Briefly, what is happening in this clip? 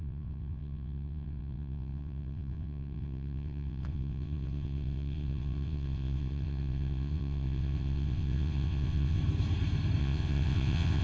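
Union Pacific freight train with diesel locomotives approaching: a low rumble that grows steadily louder.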